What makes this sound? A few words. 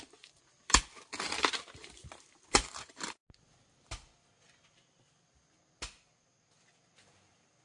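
hoe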